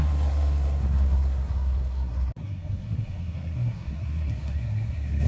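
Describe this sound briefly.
1977 Toyota Corolla with a built 2.0 L Toyota 3T-C four-cylinder driving past, its engine and exhaust running with a steady low-pitched drone.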